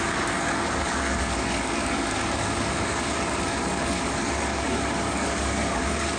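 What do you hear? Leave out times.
Electric forge blower running steadily with a constant hum, forcing air into a charcoal fire that rushes under the draught.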